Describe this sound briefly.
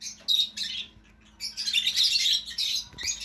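Lovebirds chirping in rapid, high-pitched chatter, in runs broken by short pauses.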